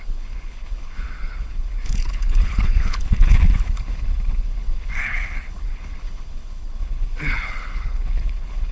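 Wind buffeting the microphone, with water slapping against a plastic kayak hull every second or two. A stretch of rapid mechanical clicking runs from about one and a half seconds in to about three and a half seconds in.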